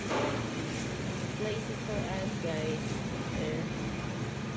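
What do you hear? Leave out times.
Steady machine hum in a shop.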